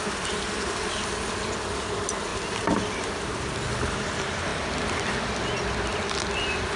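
Honeybees buzzing around an open hive, a steady hum, with a single sharp knock about two and a half seconds in.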